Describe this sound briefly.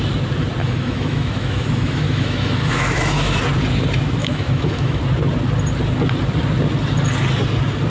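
Steady low drone of a vehicle's engine and tyres on a wet road, heard from inside the cabin.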